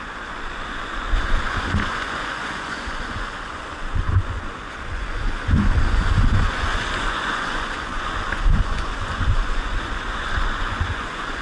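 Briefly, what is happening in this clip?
Whitewater rapids rushing steadily around a kayak.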